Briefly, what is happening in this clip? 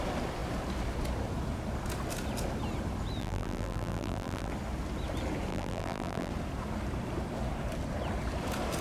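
Steady low rumble with wind on the microphone, outdoors by the water, with a few faint short high chirps and ticks.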